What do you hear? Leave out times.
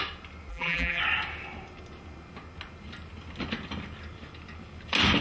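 Steel garage door hinge hardware clinking and clanking as the brackets are handled and set against a wooden door jamb, with a few sharp knocks.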